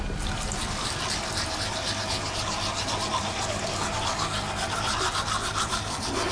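Rapid, rhythmic scrubbing strokes, several a second, starting about half a second in.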